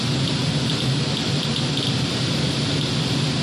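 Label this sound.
Geiger counter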